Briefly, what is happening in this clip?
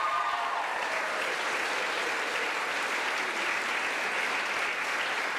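Audience applauding in a hall.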